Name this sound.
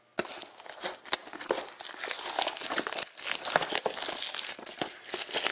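shrink wrap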